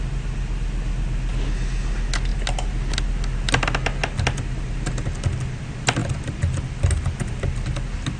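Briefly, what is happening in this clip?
Computer keyboard typing in irregular bursts of key clicks as names and a password are entered into a form, over a steady low hum.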